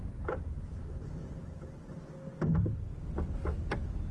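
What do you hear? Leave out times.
Scattered clicks and knocks of parts being handled and fitted on a lawn tractor, over a patchy low rumble of wind on the microphone.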